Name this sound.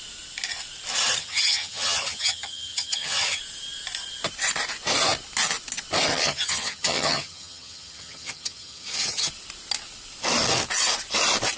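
hand saw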